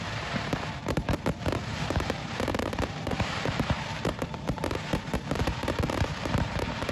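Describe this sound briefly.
Aerial fireworks display.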